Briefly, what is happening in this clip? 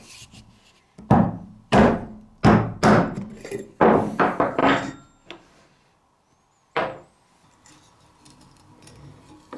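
Hammer striking a steel pin punch to drive the old rivets out of a cleaver's wooden handle scales: dozens of sharp taps in irregular runs.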